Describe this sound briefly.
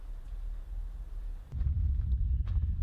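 Rubbing, scraping and small knocks of a cable being worked through a hole in a truck camper's wall and ductwork.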